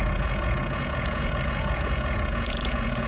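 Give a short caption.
Huina 1550 radio-controlled excavator's electric motors whirring steadily as the boom and bucket move.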